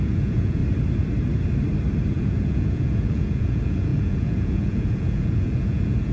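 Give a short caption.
Steady cabin noise inside a Boeing 737-800 on approach: a low rumble of airflow and CFM56-7B turbofan engines, with a faint steady whine above it.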